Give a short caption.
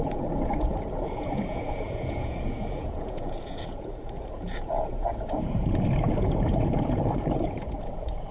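Scuba regulator breathing heard underwater: short hissing inhalations alternate with longer, rumbling bursts of exhaled bubbles, over a steady muffled water wash.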